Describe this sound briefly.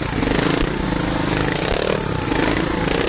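Trials motorcycle engine running at low revs as the bike picks its way over rough ground, with knocks and clatter from the wheels and suspension hitting stones.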